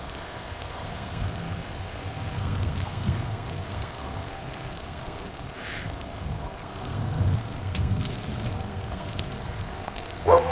Suchy Las, road near allotments - plastic envelope in the air
a piece of plastic attached to the fence, fluttering in the wind.